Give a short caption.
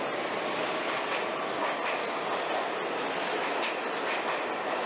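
New York City subway train running past alongside the platform, a loud steady rumble with repeated clacks of its wheels over the rail joints.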